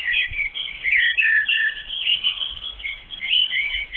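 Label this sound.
songbird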